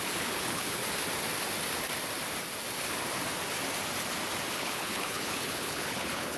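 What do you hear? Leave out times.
Small waterfall pouring down a rocky, grassy slope.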